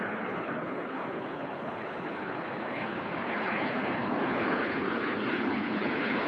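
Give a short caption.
Boeing C-17A Globemaster III's four Pratt & Whitney F117 turbofan engines on landing approach.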